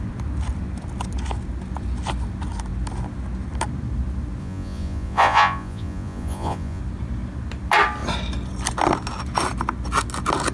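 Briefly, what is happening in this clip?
Metal clinks and clanks from taking the blade off an Echo edger: a socket wrench on the blade bolt and the washer and blade being handled. The clinks come one at a time, with a handful of louder clanks spread through.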